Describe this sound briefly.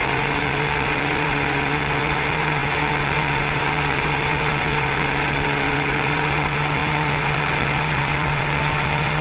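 Model airplane's motor and propeller running steadily in flight, a constant drone with a rush of air, heard from a camera mounted on the airframe.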